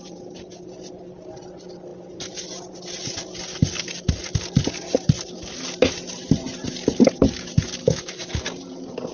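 Wooden rolling pin working bread dough on a counter, with a run of about a dozen sharp knocks and taps in the middle where the pin strikes and rolls on the board.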